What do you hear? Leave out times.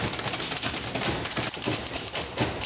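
Several manual typewriters typed together as an ensemble: a dense, rapid clatter of keys and typebars.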